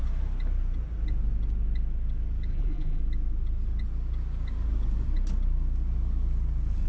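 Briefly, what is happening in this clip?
Renault car driving slowly in town, heard from inside the cabin.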